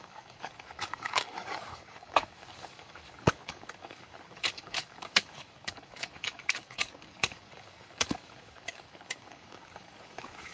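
Machete chopping and peeling the sheath off a bamboo shoot: a string of sharp, irregular knocks and cracks of the blade on the shoot, stopping shortly before the end.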